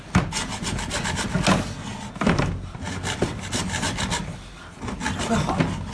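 Hand hacksaw cutting through the hard shell of a large cooked lobster claw in repeated back-and-forth strokes.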